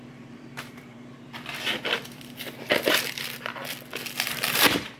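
Plastic wrapping crinkling and rustling as it is pulled off a block of frozen ground meat, ending in a thump about four and a half seconds in as the frozen block drops into the pot. A faint steady low hum runs underneath.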